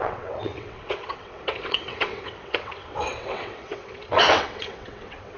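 A man chewing a mouthful of cake close to the microphone, with small wet clicks and smacks from the mouth and fork. There is a short breathy hiss a little after four seconds in.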